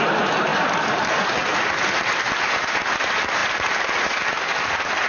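Studio audience applauding, loudest at the start and slowly easing off.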